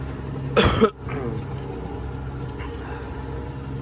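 Tractor engine running steadily, heard from inside the cab as the tractor drives along a track. About a second in there is a brief, loud vocal noise from a person, like a throat clear or grunt.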